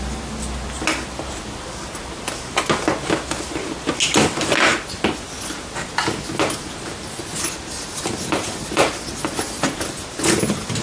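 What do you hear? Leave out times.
A hand screwdriver and small wooden parts handled on a workbench while a dowel handle is screwed onto a wooden crank wheel.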